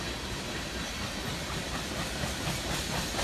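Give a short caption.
Freight train of tank cars rolling past at steady speed: a continuous rumble of steel wheels on rail with a run of clicks as the wheels cross rail joints, swelling and easing slightly as the cars go by.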